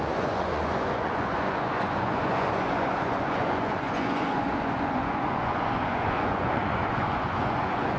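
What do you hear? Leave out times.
Steady motorway traffic: lorries and cars passing below, a continuous wash of tyre noise with the diesel engines of heavy goods vehicles.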